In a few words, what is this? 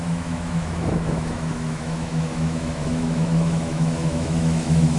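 vehicle engine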